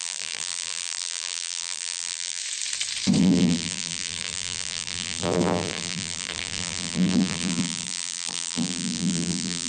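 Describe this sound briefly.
Vegetable scraps sizzling in an oiled Yamada carbon steel wok.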